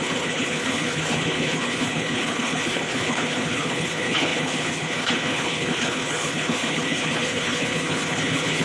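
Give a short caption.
Paper cutting and creasing machine running at speed, a steady dense mechanical clatter from its rollers and scoring wheels.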